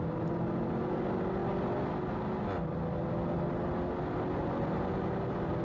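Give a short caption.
Seat Leon Cupra's engine heard from inside the cabin under hard driving on track, its pitch climbing again and again as it pulls through the gears, over a steady rumble of tyre and road noise.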